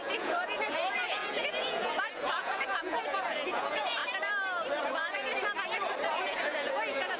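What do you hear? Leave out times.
A woman talking continuously into a microphone, with other people chattering in the background.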